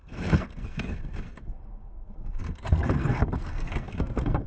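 Roof tiles scraping and knocking against each other and the valley flashing as a tile is worked loose and lifted out. There is a short scrape about half a second in and a longer rough stretch of scraping in the second half.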